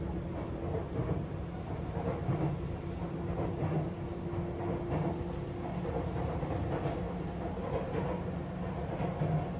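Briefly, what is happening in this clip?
Sotetsu 8000 series electric train running at speed: a steady rumble of wheels on rail, with repeated clacks as the wheels cross rail joints.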